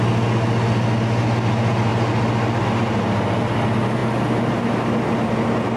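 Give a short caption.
XCMG XE7000 mining excavator running steadily with a heavy low hum as the boom and bucket move.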